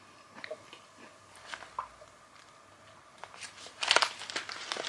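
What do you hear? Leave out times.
Plastic snack packets crinkling as they are handled, in irregular crackling bursts.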